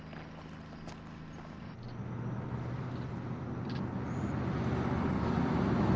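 Motor vehicle running: a steady low hum, then a louder rumble from about one and a half seconds in that keeps rising.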